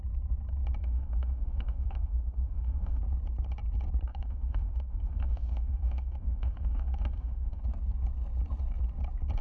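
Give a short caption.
Mountain bike riding fast over a rough dirt trail: a steady low rumble of wind and buffeting on the camera's microphone.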